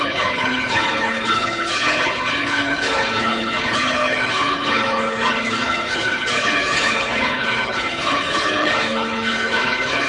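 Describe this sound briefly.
A ring of eight church bells, mostly cast by John Taylor and Co with two trebles from the Whitechapel Bell Foundry, in full-circle change ringing. The bells strike one after another in a steady, continuous sequence, heard from the ringing floor inside the church.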